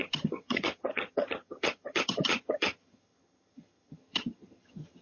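Typing on a computer keyboard: a quick run of key clicks for about three seconds, then a pause and a few scattered clicks, one sharper than the rest.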